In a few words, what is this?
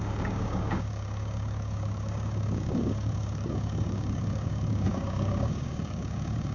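truck engine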